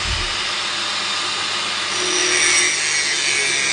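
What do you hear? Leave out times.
Angle grinder grinding down the steel VANOS gear of an M54 intake camshaft while the gear spins in a bench drill's chuck, shortening the gear by 5 mm. The grinding is a steady, loud hiss over a motor whine.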